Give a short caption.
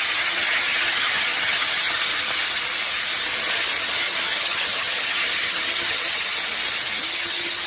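Beef tenderloin steaks searing in a hot pan: a steady sizzle that swells briefly now and then.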